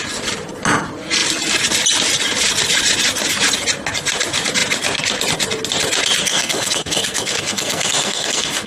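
Rapid, rhythmic rubbing strokes inside a paper baking cup as it is greased with oil, a dry scratchy sound that starts about a second in after a single knock.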